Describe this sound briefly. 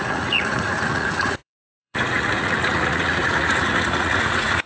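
Water running from a hose pipe into the flooded soil basin around a tree, over a steady motor hum. The sound cuts out abruptly several times where short clips are joined.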